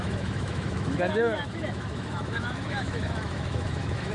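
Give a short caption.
A wooden passenger boat's engine running steadily under way, a continuous low drone, with men's voices over it at times.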